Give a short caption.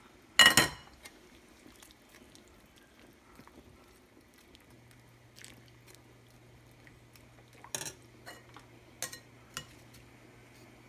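Metal kitchen tongs knocking and scraping against a metal pan of broth as raw shrimp are put in and stirred: scattered sharp knocks.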